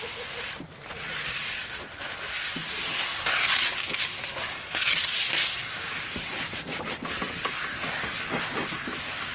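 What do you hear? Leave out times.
Wad of paper towel rubbed and scrubbed over a griddle plate to wipe off greasy cooking residue.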